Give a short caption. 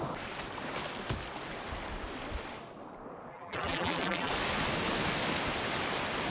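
Whitewater rapid rushing and splashing around a kayak, close on the boat's camera microphone, with paddle strokes in the water; the rushing turns brighter and duller abruptly several times.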